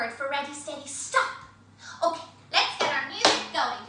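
Speech only: a woman's voice in short phrases with brief pauses.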